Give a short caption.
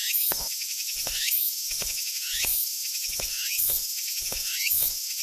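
Cicadas singing.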